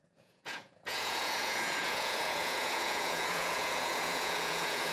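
Small electric food chopper running: a short pulse just under a second in, then, after a brief stop, a steady run of several seconds as it grinds red capia pepper, green pepper and onion to a paste.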